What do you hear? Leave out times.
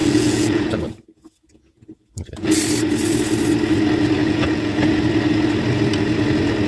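Wood lathe motor running steadily as a mahogany spindle is sanded by hand, with a light scraping hiss of sandpaper over the hum.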